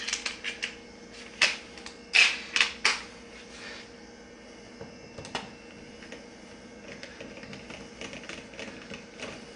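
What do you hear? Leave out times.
Scattered sharp clicks and taps of hard plastic and metal: a plastic outlet wall plate being fitted over a receptacle and its screw driven in with a hand screwdriver.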